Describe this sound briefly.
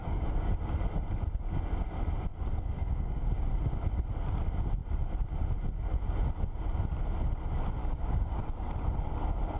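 Motorcycle riding along a road at steady speed: loud wind rush over the microphone with the engine and road noise underneath, unbroken throughout.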